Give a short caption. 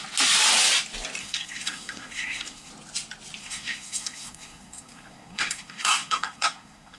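Handling noise from hands working on the burner wiring and moving the camera.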